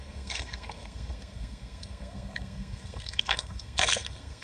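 A hand splashing and squelching in a shallow puddle of muddy water while groping for fish: a few faint, short wet splashes, the loudest about four seconds in.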